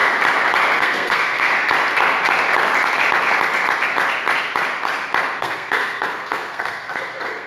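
Small audience applauding, with one nearby pair of hands clapping steadily about three times a second over the crowd's clapping. The applause dies away over the last couple of seconds.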